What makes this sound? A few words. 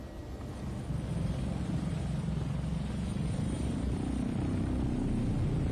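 drone rotors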